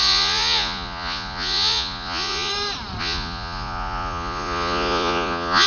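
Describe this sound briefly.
Kyosho GT2 radio-controlled car driven in bursts.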